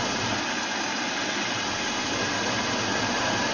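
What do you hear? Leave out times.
Small milling machine's spindle motor running steadily with no load, the centre drill clear of the work while swarf is brushed off.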